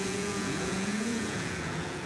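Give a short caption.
Engines of 6x6 racing ATVs running hard around a dirt track, several engine notes wavering up and down.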